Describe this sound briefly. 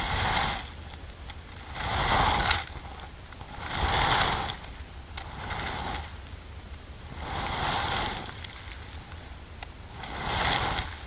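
Fishing lead and camera rig grinding and scraping over a crushed-shell and gravel seabed, heard underwater.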